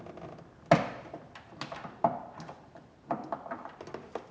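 Scattered plastic clicks and knocks of hands working behind a car's carpeted trunk liner, twisting a taillight bulb socket out of its housing. A sharp click about a second in is the loudest.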